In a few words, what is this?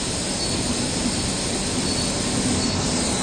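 factory machinery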